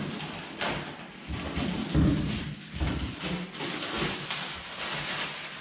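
Cardboard and plastic packaging rustling and crinkling as a boxed power inverter is unpacked by hand, with a dull thump about one and a half seconds in.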